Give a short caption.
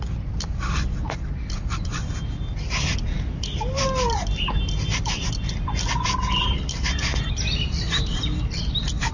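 Small irregular crisp clicks of raw taro being slit against a boti, a curved iron blade fixed upright on a stand, over a low steady rumble.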